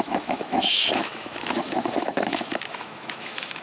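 Clicks and knocks of a carburetor power valve and small tools being handled on a workbench, with a brief high squeak about a second in.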